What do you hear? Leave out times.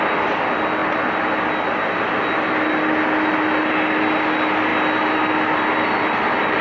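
Jet engines of a Boeing 767 freighter at taxi power: a steady rushing noise with a low hum and a thin high whine running through it, swelling gently a few times.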